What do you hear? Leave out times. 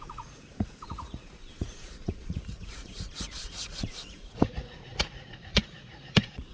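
Knife cutting and scraping meat off a pork head: rasping scrape strokes broken by several sharp knocks.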